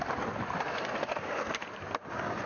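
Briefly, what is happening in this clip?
Skateboard wheels rolling over concrete and brick pavement, with a few sharp clacks of the board.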